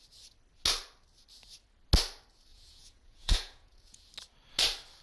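Four sharp impacts, evenly spaced about a second and a third apart, each with a short ring after it.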